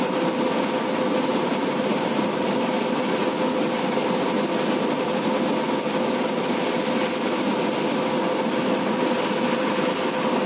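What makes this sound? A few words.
dam spillway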